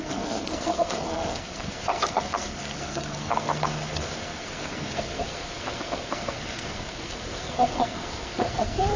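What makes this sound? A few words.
chicken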